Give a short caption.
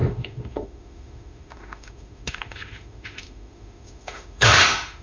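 Small plastic topping containers handled by hand.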